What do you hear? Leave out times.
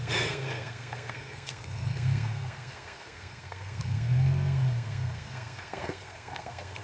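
Engine of a four-wheel drive running at a distance, revving up in three swells and settling back between them.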